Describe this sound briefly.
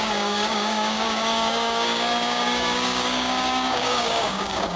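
Rally car engine heard from inside the cabin, running hard at high revs on a stage.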